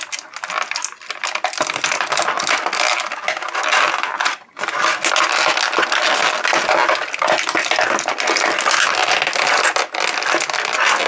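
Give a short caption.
Clear plastic blister tray of an action-figure box set crackling and crinkling as a tightly held figure is worked loose by hand: a long, dense run of sharp clicks and crackles.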